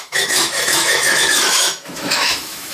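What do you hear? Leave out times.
Hacksaw cutting 1/8-inch brass plate clamped in a vise, in quick back-and-forth strokes.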